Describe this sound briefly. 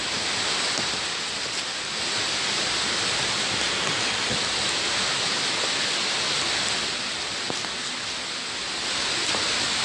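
Heavy rain falling on bare ground: a steady, dense hiss with a few sharp drop ticks.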